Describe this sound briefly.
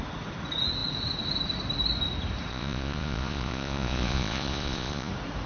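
Steady road traffic with cars passing, and a Dubai Tram running by on its rails.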